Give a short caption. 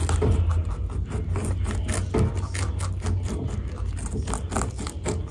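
Two baby rabbits nibbling cabbage leaves: a fast, faint run of crisp crunching and tearing clicks as the leaves are bitten off and chewed.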